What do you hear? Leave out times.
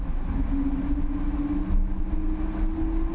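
Cabin noise inside a Solaris Urbino 18 electric articulated bus on the move: a steady rumble and road noise.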